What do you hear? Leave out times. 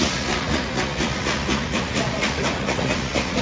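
Steam locomotive starting away: a hiss of steam.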